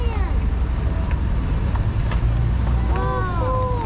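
Steady low rumble of a car driving slowly, heard from inside the cabin. Short wordless voice sounds rise and fall right at the start and again in the last second.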